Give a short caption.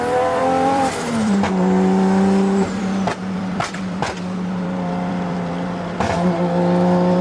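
Nissan Skyline R34's straight-piped RB26 twin-turbo straight-six, heard from inside the cabin.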